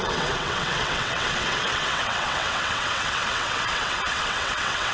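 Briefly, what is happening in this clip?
Twin turbofan engines of an F/A-18F Super Hornet running at high power on the carrier catapult: a steady, loud jet roar and hiss.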